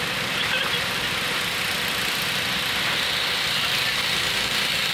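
A car coming along the road, its engine and tyre noise growing louder toward the end.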